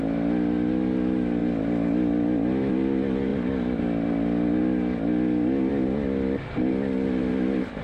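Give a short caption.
A 300 cc two-stroke enduro motorcycle engine being ridden on a rough dirt trail, revving up and down with the throttle, with brief drops in revs several times as the rider backs off.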